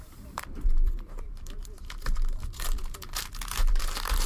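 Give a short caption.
Plastic cello wrappers of trading-card packs crinkling and tearing as they are ripped open by hand, in several separate bursts with quieter rustling between.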